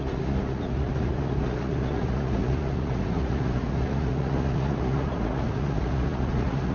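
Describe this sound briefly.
1996 Kawasaki Ninja ZX-11's inline-four engine running at a steady highway cruise, heard from the rider's seat with wind rushing over the microphone.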